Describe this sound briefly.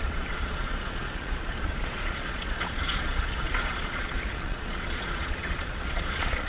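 Fast, swollen creek water rushing around a kayak hull, with the splash of paddle strokes now and then, over a steady low rumble.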